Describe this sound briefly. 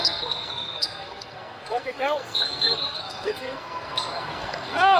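Basketball game sounds in a large sports hall: a ball bouncing on the court and sneakers squeaking in many short rising-and-falling chirps, with players calling out.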